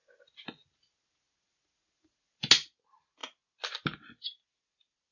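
Caracal CAR816 A2 rifle being opened: its takedown pins pushed out and the upper receiver pivoted away from the lower. A faint click about half a second in, one sharp snap near the middle, then a few lighter clicks.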